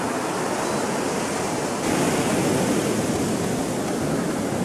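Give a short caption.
Ocean surf rushing steadily on the beach, mixed with wind on the camcorder microphone.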